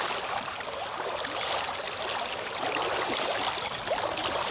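Shallow water sloshing and trickling with scattered small splashes, from someone wading slowly through the water.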